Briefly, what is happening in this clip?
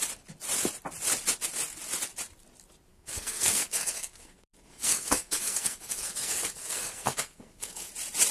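Thin plastic bags being handled, crinkling and rustling crisply in repeated irregular bursts with short pauses between them.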